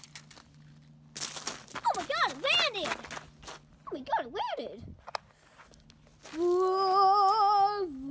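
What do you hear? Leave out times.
A person's voice making wordless vocal sounds while voicing a toy.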